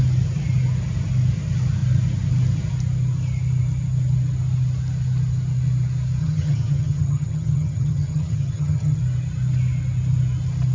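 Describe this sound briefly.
A steady low motor hum, even and unbroken.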